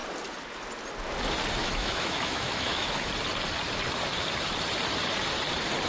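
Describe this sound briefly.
Heavy rain and hail storm noise: an even rushing hiss with no distinct events.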